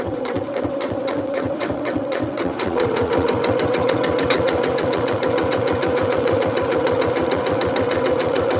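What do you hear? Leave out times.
Electric domestic sewing machine stitching along the edge of a narrow cotton fabric belt: a fast, even rattle of needle strokes over a steady motor hum.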